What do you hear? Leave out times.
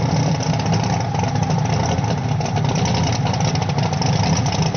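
Twin-turbo drag car's engine running steadily after a burnout, loud and even throughout.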